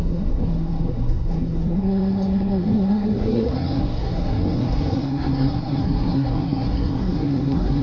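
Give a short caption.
Infiniti sedan's V6 engine heard from inside the cabin at highway speed.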